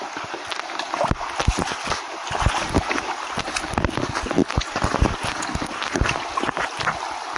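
Creek water running steadily over rocks, with many irregular knocks of footsteps on rock and bumps of a handheld phone.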